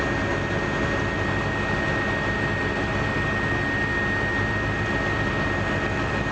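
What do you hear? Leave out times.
Helicopter in steady cruise flight, heard from inside the cabin: an even engine and rotor noise with a constant high whine.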